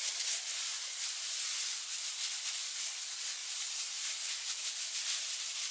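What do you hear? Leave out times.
Dry breadcrumb ground bait pouring and being shaken out of a bag into a bowl: a steady grainy hiss of falling crumbs with the bag rustling, starting suddenly.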